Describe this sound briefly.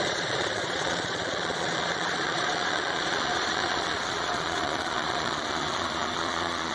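UH-60 Black Hawk helicopter's rotors and twin turboshaft engines running steadily as it lifts off and climbs with a water bucket slung beneath it.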